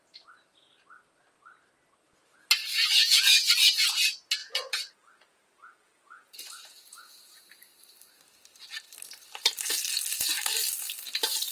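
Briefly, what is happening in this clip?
Sliced onion and chopped chillies frying in hot oil in a steel wok, sizzling in loud bursts as they are tossed and stirred with a metal spatula, with quieter crackling between.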